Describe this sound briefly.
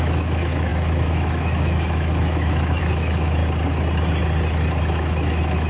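Bore well drilling rig's engine running steadily, a loud constant low drone with no change in speed.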